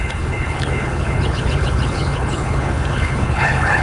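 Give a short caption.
Birds calling.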